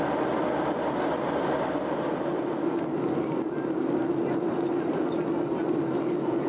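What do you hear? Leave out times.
Steady cabin noise of a Boeing 737-800 in flight: the rush of airflow and the drone of its CFM56 jet engines as heard inside the passenger cabin.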